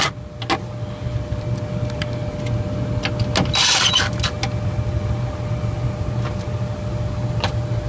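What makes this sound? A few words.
handling noise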